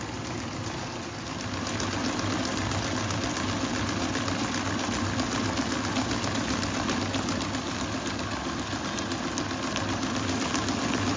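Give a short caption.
Large electric stand mixer running steadily, its beater churning cake batter in a steel bowl.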